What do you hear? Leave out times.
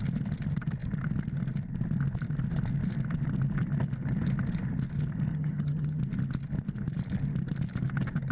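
Mountain bike riding over a rough dirt trail: a loud, steady low rumble of wind and ride vibration on the camera, with constant small clicks and rattles from the bike over the ground.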